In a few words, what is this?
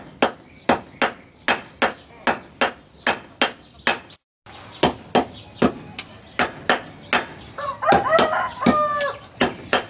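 forging hammer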